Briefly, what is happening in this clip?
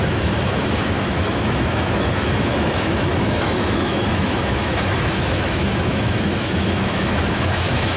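Freight train of coal cars rolling past: a steady, loud rolling noise of steel wheels on the rails.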